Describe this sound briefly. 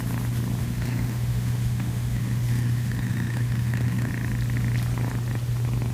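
A ten-week-old kitten purring steadily, the contented purr of a kitten being held or snuggling.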